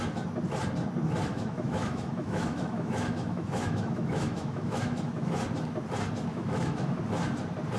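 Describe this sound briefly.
Hundested 45 HP single-cylinder two-stroke hot bulb (semidiesel) marine engine running steadily.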